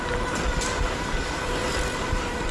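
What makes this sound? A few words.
footsteps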